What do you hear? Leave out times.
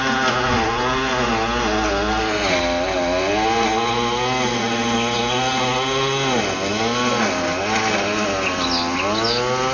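A small engine running steadily.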